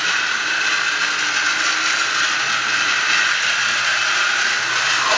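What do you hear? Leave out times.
Lionel #3360 Burro Crane's small electric motor and gear train whirring steadily with a ratcheting gear chatter.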